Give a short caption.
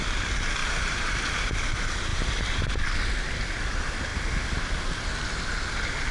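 Small stream running over rocks, a steady rush of water.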